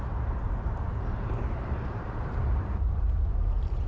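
Wind buffeting the microphone: a steady low rumble that grows stronger about three seconds in.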